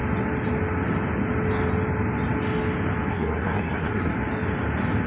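Freight train of container wagons rolling past on the rails, a steady rumble of wheels with a steady high whine over it.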